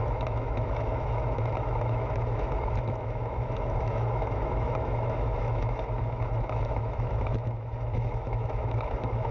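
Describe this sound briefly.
Bicycle rolling fast along a concrete sidewalk, heard through a handlebar-mounted GoPro: a steady low rumble of tyre and frame vibration with many small irregular knocks and rattles.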